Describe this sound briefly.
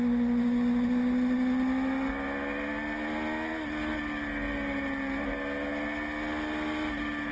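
Motorcycle engine at high revs under hard riding, heard from a camera mounted on the bike: the engine note climbs and falls through the corners, broken by several sudden pitch steps as the rider changes gear, over steady wind and road noise.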